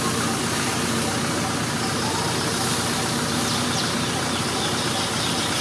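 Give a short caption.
Steady outdoor background noise with a low hum, a few faint short chirps and a couple of faint clicks.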